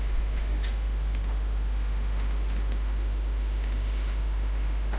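Computer mouse clicks: a scattered series of short, light clicks while menus and dialogs are opened, with the loudest pair about half a second to half a second in. A steady low electrical hum lies underneath throughout.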